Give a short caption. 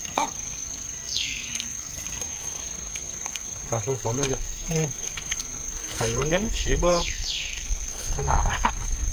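People chewing and gnawing meat off rib bones held in their hands, with wet smacking and short murmured 'mm' sounds, over a steady high-pitched insect drone.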